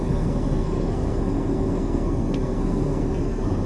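Steady low hum of a running car heard from inside the cabin, with a faint steady tone running through it.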